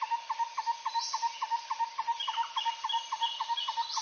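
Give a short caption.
Forest ambience of birds and insects.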